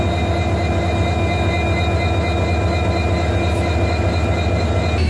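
Diesel locomotive engine running close by with a heavy, steady low rumble. About four and a half seconds in its note rises and grows louder as the engine revs up.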